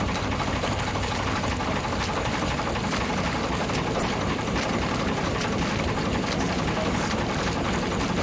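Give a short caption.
A boat engine running steadily with a constant hum.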